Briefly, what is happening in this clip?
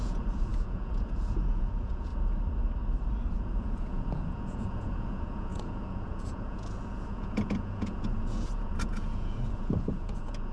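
Steady engine and road rumble of a car being driven, with a few light clicks and knocks.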